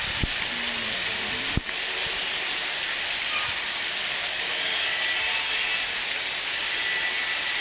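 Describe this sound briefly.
Steady hiss of room ambience.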